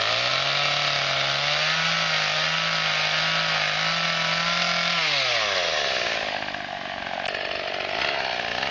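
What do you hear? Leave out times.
Homelite two-stroke gas chainsaw with a 16-inch bar cutting tree limbs.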